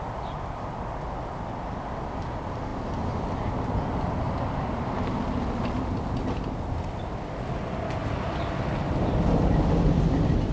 Iron-wood, Birds singing, next to the lake's, Wind
Zoom H2n MS +XY